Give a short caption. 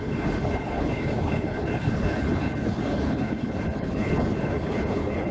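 Intermodal freight train of trailer-on-flatcar cars rolling steadily past at close range: a continuous rumble and clatter of wheels on the rails. A few steady high-pitched tones sound above it throughout.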